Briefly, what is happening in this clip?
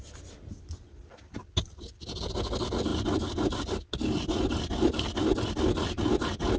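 A steel blade being honed by hand on an oiled sharpening stone. It starts quietly with a few light clicks.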